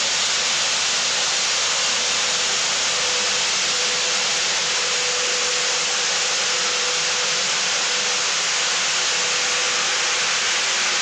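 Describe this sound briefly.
A hard-PVC pelletizing line running: a loud, even rushing noise with a steady mid-pitched tone over it, unchanging throughout.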